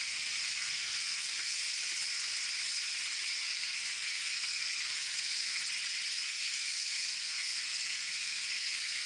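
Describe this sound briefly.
UH-60 Black Hawk helicopter's turboshaft engines running on the ground, a steady high-pitched hiss.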